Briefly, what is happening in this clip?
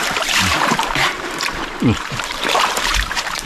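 Shallow river water splashing and sloshing around hands and legs of someone wading and groping for shrimp, with a few short knocks.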